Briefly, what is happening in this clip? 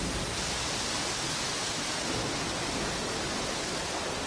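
Steady rushing noise of storm wind and ocean surf on a tropical beach, with a few brief low gusts.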